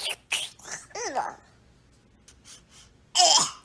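A few short puffs of breath, a brief falling vocal sound, then one loud sneeze about three and a half seconds in.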